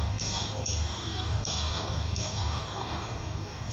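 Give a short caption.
Computer mouse clicking in irregular clusters as charts are switched and scrolled, over a steady low hum.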